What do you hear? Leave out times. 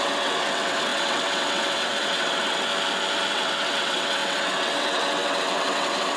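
Preethi mixer grinder running, its steel jar blending pomegranate seeds with milk and sugar.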